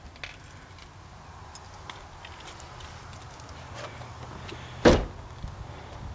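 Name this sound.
car door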